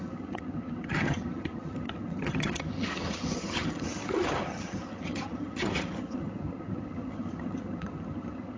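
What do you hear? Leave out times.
Metal tools and parts being handled at a lathe: irregular clinks, knocks and short scrapes as pieces are picked up and set down, over a faint steady hum.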